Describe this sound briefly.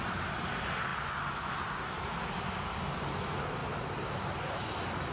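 Boeing 737-300's twin CFM56-3 turbofan engines running at taxi power.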